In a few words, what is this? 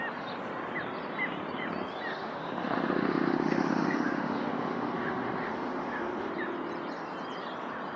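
goose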